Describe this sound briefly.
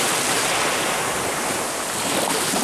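Sea waves breaking on the shore.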